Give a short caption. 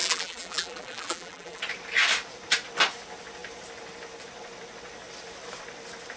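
Aluminium foil crinkling as it is pressed and crimped over the top flange of a turbomolecular pump.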